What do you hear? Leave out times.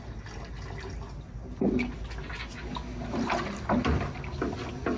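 Water being poured into a large metal cooking pot of broth and stirred with a wooden spoon, with liquid splashing and dripping. A few sharp knocks of the spoon against the pot.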